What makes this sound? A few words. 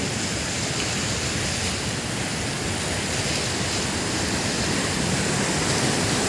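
rushing water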